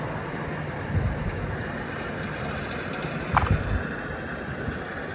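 Wind blowing across the microphone over a steady rushing background, with two stronger buffets, one just after a second in and another around three and a half to four seconds in.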